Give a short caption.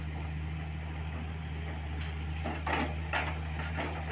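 Komatsu PC200 hydraulic excavator's diesel engine running steadily as the machine digs and moves soil, with frequent sharp clanks and knocks from the working bucket and arm.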